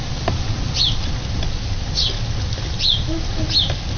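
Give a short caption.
Pastries frying in oil in a pan, with a light sizzle and a couple of sharp clicks from metal tongs.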